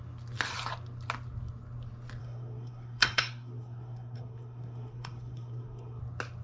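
A spoon scraping and tapping against a stainless steel saucepan as thick grits are scooped out and dropped onto a plate. There are a few separate clinks, the sharpest a quick pair about three seconds in, over a steady low hum.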